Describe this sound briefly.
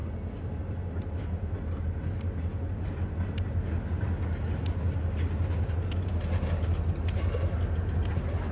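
A slow freight train of flatcars rolling past, the wheels clicking at even intervals over the rail joints.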